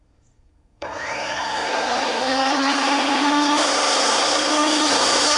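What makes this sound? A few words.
circular saw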